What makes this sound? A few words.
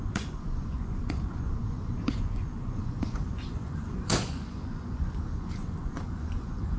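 footsteps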